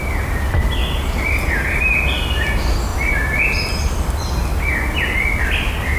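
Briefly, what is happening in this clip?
Small birds chirping and singing in many short, quick phrases over a steady low rumble.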